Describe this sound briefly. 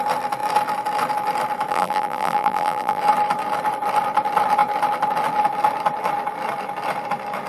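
Small electric motor driving a train of 3D-printed plastic gears on steel shafts in pillow-block bearings.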